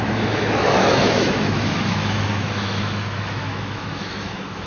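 A car passing by, swelling about a second in and then slowly fading, over a steady low hum.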